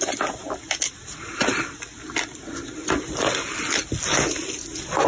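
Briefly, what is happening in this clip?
Hands kneading and rubbing a crumbly flour-and-walnut halva mixture in a pan, a dry, gritty rustling. It starts as scattered light scrapes and taps.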